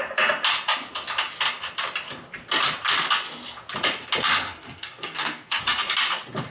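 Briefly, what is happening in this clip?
Irregular short scrapes and light knocks of hardware being handled as a truck running board is shifted on its mounts and its bolts are fitted by hand, left loose.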